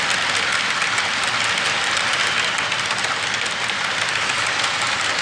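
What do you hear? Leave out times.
HO scale model freight train rolling past close by.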